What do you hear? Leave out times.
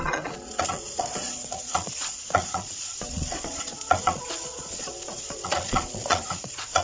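Wooden spatula scraping and tossing shredded meat filling around a nonstick frying pan, with a light sizzle from the hot pan.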